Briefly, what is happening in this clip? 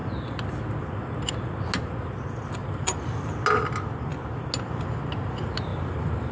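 Irregular sharp metal clicks and scrapes as a tool pries at a holed, corroded freeze plug stuck in a cast engine block.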